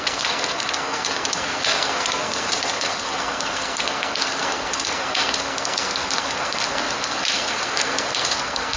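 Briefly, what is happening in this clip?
Structure fire burning, crackling with many sharp pops.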